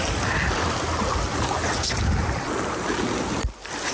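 Steady hiss of rain and running floodwater with a low rumble on the microphone, broken near the end by a click and a moment of near silence where the recording cuts.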